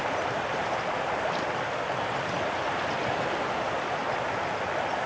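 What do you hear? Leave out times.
Steady rush and trickle of moving water, like shallow water running over shingle where the stream meets the sea inlet.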